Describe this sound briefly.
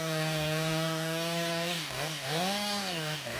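Two-stroke chainsaw running at high revs, cutting into the base of a tree trunk.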